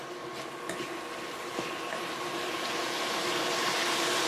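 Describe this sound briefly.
A wooden spoon knocking and scraping against a stainless steel pan as chopped tomatoes, onion and whole spices are stirred.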